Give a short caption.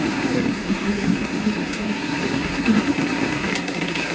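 1990 Johnson 4 hp two-stroke outboard motor running smoothly just after a cold start.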